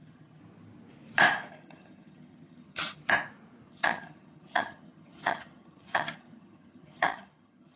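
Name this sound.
knife chopping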